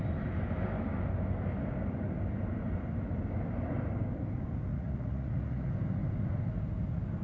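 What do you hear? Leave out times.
McDonnell Douglas MD-11F freighter's three jet engines at takeoff thrust.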